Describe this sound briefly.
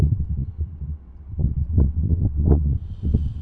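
Breaths close to a phone microphone.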